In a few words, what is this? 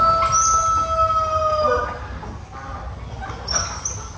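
rooster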